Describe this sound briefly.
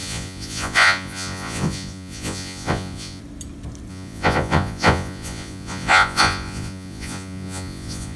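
Fork and spoon clinking and scraping against a baking pan and bowls as spaghetti squash strands and shrimp Alfredo are dished up, in scattered separate clinks and knocks.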